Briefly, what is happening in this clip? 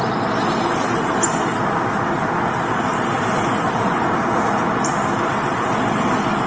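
Steady outdoor ambience.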